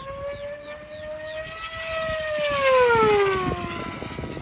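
Typhoon RC speed plane, electric on a 10S battery, screaming past at high speed. Its motor-and-propeller whine climbs slightly, then drops steadily in pitch as it flies by, with a rushing swell of air noise at its loudest about three seconds in.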